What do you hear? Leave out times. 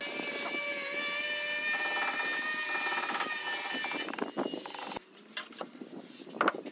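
Rubber mallet tapping a large ceramic wall tile into its adhesive bed, with scraping and rubbing as the tile is worked into place.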